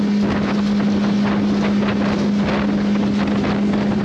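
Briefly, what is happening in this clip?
Motorboat underway at a steady speed: a steady engine drone with the rush of wind on the microphone and water along the hull.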